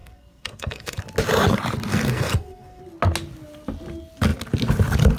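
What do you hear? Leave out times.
Packing tape on a cardboard shipping box being torn open.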